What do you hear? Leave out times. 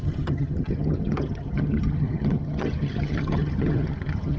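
Wind rumbling on the microphone while fishing from a small boat on open water, with four or so sharp knocks and clicks as the fishing rod and gear are handled.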